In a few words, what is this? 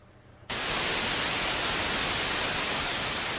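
static noise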